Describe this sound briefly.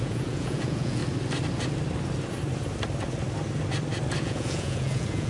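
A steady low engine hum, like a motor vehicle running nearby, with scattered short clicks and rustles over it.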